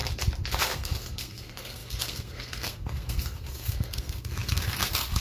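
Yu-Gi-Oh! trading cards and their foil booster-pack wrapper being handled: irregular crinkling and rustling, over a steady low hum.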